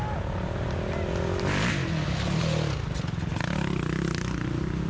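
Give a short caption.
Racing ATV engines revving up and down, with overlapping engine notes rising and falling.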